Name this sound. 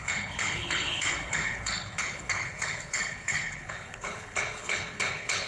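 hammer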